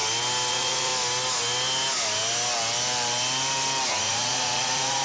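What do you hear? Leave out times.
Stihl two-stroke chainsaw at full throttle, ripping lengthwise along a log. It runs loud and without a break, its engine pitch wavering up and down as the chain bites into the cut and eases off.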